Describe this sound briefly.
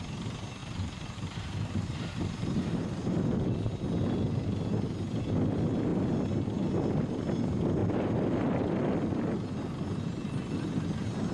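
Wind rumbling on the microphone at an outdoor cricket ground.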